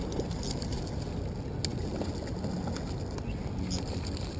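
Steady low wind rumble on the microphone, with a few faint clicks.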